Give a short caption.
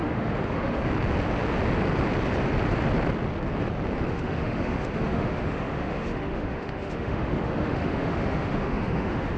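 Loud rushing wind noise from airflow over a keychain camera mounted on a flying RC airplane, a steady rush with no clear engine tone, swelling slightly several times.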